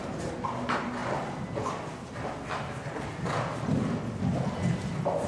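Hoofbeats of a horse cantering on a soft sand arena surface: dull, muffled thuds that come irregularly, with a few sharper clicks.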